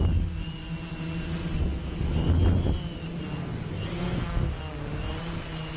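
Multirotor drone's electric motors and propellers running steadily, heard from its onboard camera, their several pitches wavering up and down as the motors change speed while the copter turns. Two loud gusts of wind noise hit the microphone, about half a second and two and a half seconds in.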